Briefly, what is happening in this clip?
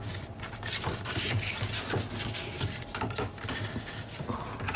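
Cardstock and patterned paper being handled on a cutting mat: irregular rustles, rubs and light taps as paper flaps are slid into place and pressed down by hand.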